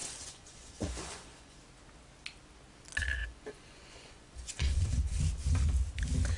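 Plastic cup and paper food packaging being handled and rustled, with a few small clicks. Nearly five seconds in there is a sharp knock, followed by a low rumble of bumping as the packaging is set down and moved about.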